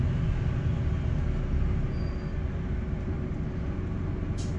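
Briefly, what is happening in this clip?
Diesel double-decker bus, a Wright StreetDeck, heard from inside on the upper deck while driving: a heavy low engine drone that slowly gets quieter.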